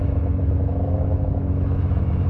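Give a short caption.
Two-stroke snowmobile engine running steadily at a constant speed while the sled travels across the ice.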